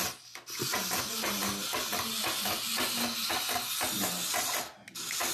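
Hexbug remote-control spider toy walking, its small geared motor and plastic legs clicking rapidly, with two brief stops.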